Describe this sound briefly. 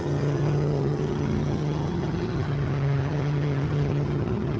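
Pit bike engine under hard riding, heard from onboard: the pitch climbs as it revs out and drops back at each gear change, several times, and falls away when the bike slows.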